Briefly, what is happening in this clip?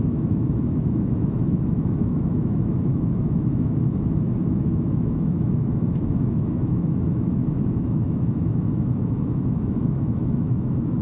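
Steady low rumble of engine and airflow noise inside the cabin of an Airbus A330-243 climbing out after takeoff, from its Rolls-Royce Trent 700 engines.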